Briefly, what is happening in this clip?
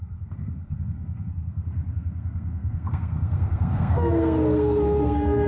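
EMD WDP-4B diesel locomotive approaching at speed with a building engine rumble.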